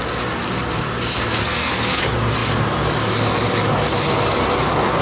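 Paper and plastic wrapping of a rice packet rustling and crinkling as it is pulled open by hand, in short irregular crackles, over a steady low hum.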